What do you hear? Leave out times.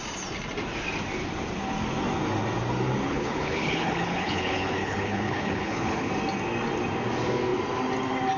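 Hiroshima Electric Railway streetcars running on street track. A tram pulls away over the rails.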